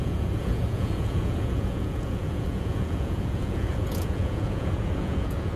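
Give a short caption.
Steady low rumble and road noise inside the cab of a 2020 Volvo VNL 860 semi-truck cruising on a wet highway.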